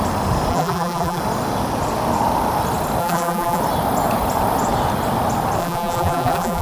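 Steady rush of shallow creek water running over rocks, with faint short high ticks scattered through it.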